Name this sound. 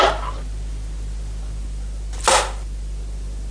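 knock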